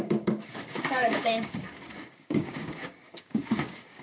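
Cardboard box being gripped and turned by hand: a few sharp knocks and scuffs of cardboard, three in quick succession at the start and more later, with a little quiet speech in between.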